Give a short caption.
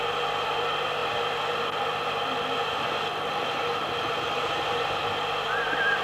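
A steady machine hum made up of several fixed tones, with a few faint clicks.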